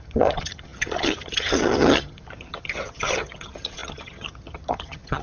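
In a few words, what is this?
eating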